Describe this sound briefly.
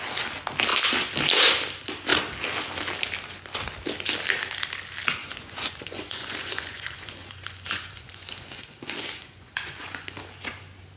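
Hands squeezing, pressing and pulling a large mass of slime studded with foam beads, giving irregular crackly, squishy bursts.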